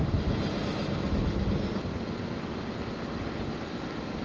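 Steady low rumble of heavy machinery at a construction site, with a steady hum that stops about two seconds in.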